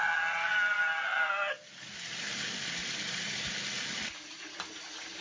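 Bathtub spout running a full stream into the tub: a steady rush of pouring water, louder from about two seconds in and dropping back to a lower rush a little past the middle. A held pitched note opens the first couple of seconds over the water.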